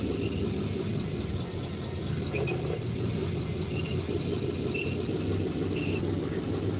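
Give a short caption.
A 1/10-scale RC Sturmtiger model tank driving slowly over dirt and grass: a steady low rumble.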